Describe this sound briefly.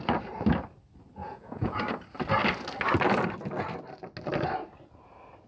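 Dogs playing rough on wooden boards.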